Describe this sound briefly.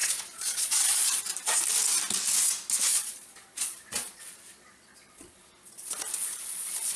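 Packing in a fish-shipping box being handled. A polystyrene foam cooler lid scrapes and squeaks as it is lifted off, and newspaper and a plastic bag rustle and crinkle.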